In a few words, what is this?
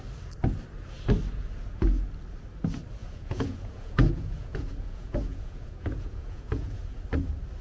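footsteps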